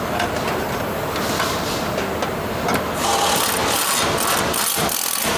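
Amplifier assembly work: a few sharp clicks of parts being handled, then a run of five or six short hissing bursts in the second half.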